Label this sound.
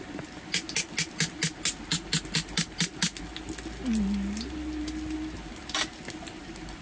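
bottle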